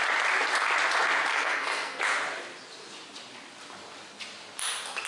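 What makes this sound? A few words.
applause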